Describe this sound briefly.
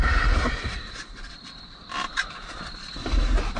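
Scattered knocks and clicks with rubbing as an aftermarket switch panel mount is pushed and worked into a truck's headliner by hand.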